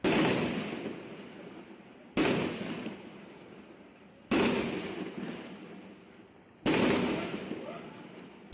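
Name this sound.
fireworks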